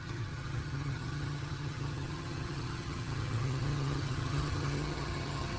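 Triumph Speed Triple 1200 RS's inline three-cylinder engine pulling steadily under light throttle, its pitch rising slowly as the bike gathers speed.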